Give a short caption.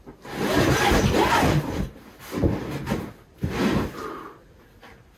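A climber's hard, noisy breaths out while pulling through moves on an overhanging boulder problem.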